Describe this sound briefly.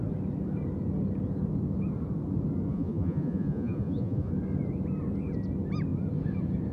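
Wild birds calling over a steady low background rumble.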